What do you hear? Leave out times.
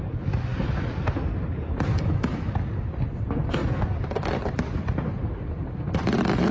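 Aerial firework shells bursting in a fireworks display: a rapid, irregular string of sharp bangs and crackles over a steady low rumble.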